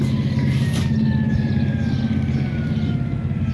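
Steady low mechanical hum, with a faint whine that falls slowly in pitch.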